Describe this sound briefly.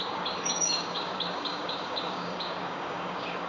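A small bird chirping in the background.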